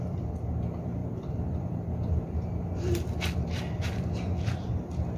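Steady low hum, with a quick run of six or so sharp clicks and knocks between about two and a half and four and a half seconds in as a homemade barbell is gripped and set for a lift.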